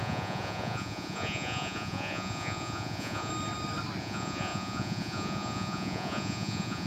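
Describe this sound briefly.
Fire engine's diesel engine running while it backs up.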